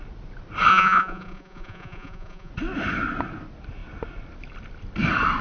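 Spearfishing diver breathing hard at the surface after a dive, three heavy breaths about two seconds apart, the middle one the loudest.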